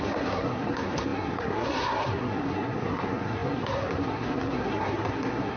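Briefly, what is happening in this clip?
Plastic casing of a portable CD player being pried open with a thin tool: scattered small clicks and ticks.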